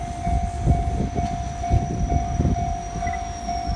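Level-crossing warning bell ringing in a steady repeated tone, about two strokes a second, the signal that a train is approaching, over a low uneven rumble.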